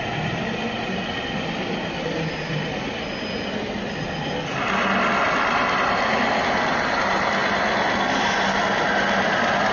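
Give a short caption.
Engine sound of an RC scale model truck, a steady simulated diesel running at low speed, over the noise of an exhibition hall.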